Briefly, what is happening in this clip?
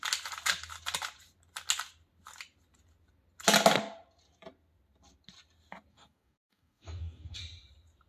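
Stickerless 3x3 speed cube being turned by hand: bursts of rapid plastic clicks and clacks as the layers are spun through permutation algorithms, with short pauses between bursts.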